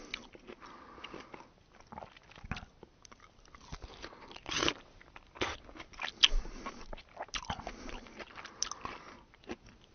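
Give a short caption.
A person eating noisily with an open mouth.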